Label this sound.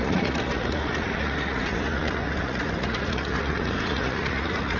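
model train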